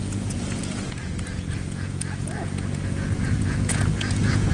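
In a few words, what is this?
animal calls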